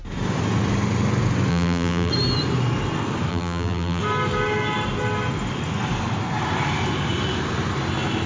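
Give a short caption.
Busy road traffic: motorcycles and other vehicles running past, with several short honks of horns.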